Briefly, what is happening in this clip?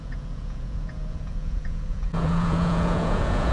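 Low engine and road hum inside the cab of a Ford F-250 Super Duty diesel pickup driving slowly.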